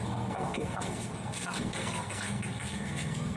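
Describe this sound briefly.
Scattered clicks and clinks of food being spooned out of a metal pot into plates, with several dogs eating. A low steady hum runs underneath.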